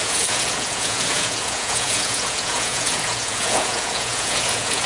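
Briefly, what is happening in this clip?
Steady rush of falling, splashing water, with a faint low hum beneath it and a few light clicks of lava rock moved by hand.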